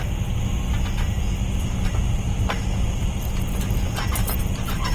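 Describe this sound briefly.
Metal springs of a backyard trampoline creaking and jingling now and then as a person shifts, stands and walks on the mat, with a few scattered sharp clicks.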